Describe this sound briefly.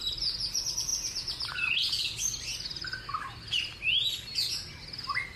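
Several songbirds chirping and singing in short, overlapping phrases.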